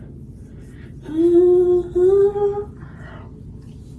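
A woman humming two held notes, the second a little higher and gliding slightly upward, lasting just under two seconds.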